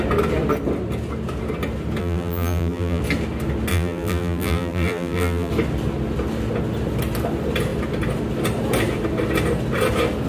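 Irregular metal clicks and taps as the safety screws clamping an autoclave lid are turned and tightened by hand, over a low steady hum.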